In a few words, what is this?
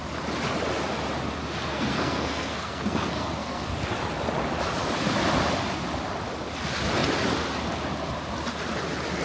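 ocean waves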